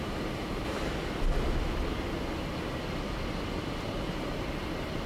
munich main station, hall - Munich main station, hall
recorded june 6, 2008.- project: "hasenbrot - a private sound diary"
Munich, Germany